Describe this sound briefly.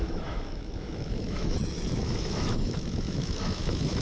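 Mountain bike descending fast on a dirt trail: wind rumbling on the GoPro's microphone, with tyre noise and short rattles and knocks from the bike over bumps.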